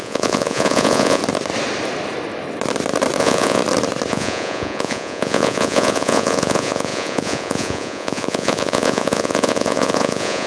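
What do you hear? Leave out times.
Professional fireworks display: a dense barrage of aerial shells bursting one after another, with thick crackling and bangs.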